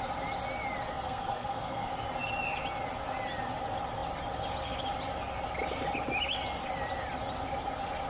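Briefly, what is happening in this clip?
Forest ambience: a steady drone of insects, with short bird chirps and whistles scattered throughout.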